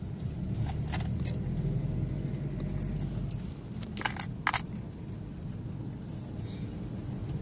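Steady low rumble of a vehicle's engine and tyres on the road while driving, with a few brief clicks about a second in and again about four seconds in.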